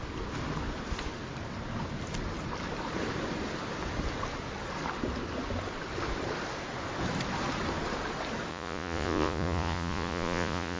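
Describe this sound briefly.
Sea water lapping and splashing around a sea kayak and its paddle strokes, with wind noise on the microphone.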